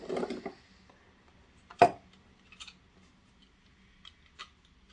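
Handling sounds in a cardboard box as loose model-railway C-track pieces are lifted out: a brief rustle, then a sharp plastic click about two seconds in and a few light clicks afterwards.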